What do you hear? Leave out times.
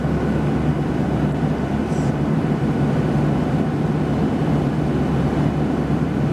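Steady jet airliner cabin noise in flight: a constant low engine drone and rush of air, with a faint, high, steady whine over it.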